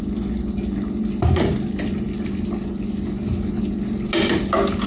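Metal kitchen tongs knocking against a pot and a glass bowl a few times while steamed broccoli is lifted out, one sharp knock about one and a half seconds in and a pair near the end, over a steady low hum.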